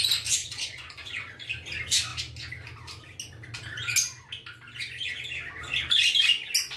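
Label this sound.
bird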